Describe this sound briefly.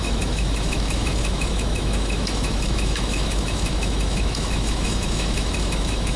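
Antique Badische clock movement running on the bench: rapid regular ticking with occasional louder clicks from its levers.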